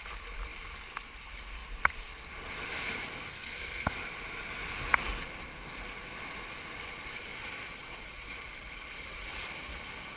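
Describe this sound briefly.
Sea water splashing and sloshing around a GoPro in its waterproof housing on a surfer in small surf. A loud splash opens it.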